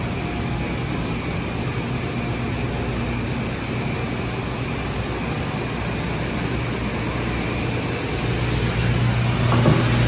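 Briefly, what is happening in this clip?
GEORDING GD-115TS plastic recycling and pelletizing line running: a steady machine drone with a constant low hum and a high whine from its motors.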